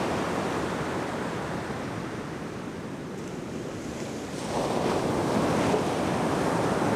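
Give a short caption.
Ocean surf breaking on a sandy beach: a steady wash of waves.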